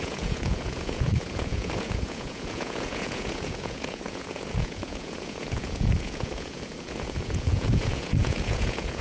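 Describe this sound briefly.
Steady rain falling on a surface, an even hiss throughout, with scattered brief low bumps now and then.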